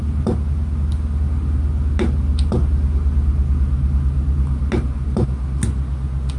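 Small tactile push buttons on a hand-built STM32 oscilloscope board clicking as they are pressed, seven sharp clicks mostly in pairs about half a second apart, over a faint steady low hum.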